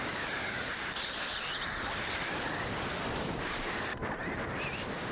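Rush of air over the microphone of a camera strapped to a falcon's head in high-speed flight: a steady wind noise that holds at one level throughout.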